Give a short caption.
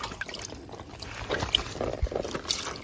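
A knife and hands cutting and tearing apart a fire-roasted carcass on banana leaves.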